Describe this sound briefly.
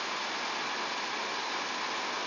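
Roller power feeder's electric motor and rollers running with a steady whirr and a faint hum.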